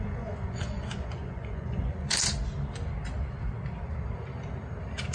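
Plastic shell of a Canon Prima Super 155 compact film camera being prised open by hand: faint scattered plastic clicks, one louder click about two seconds in and a few quick ones near the end.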